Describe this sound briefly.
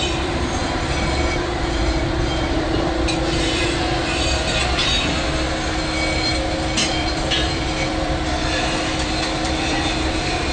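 Steady machine drone with a constant hum, broken by a few sharp knocks of tools on the moulds.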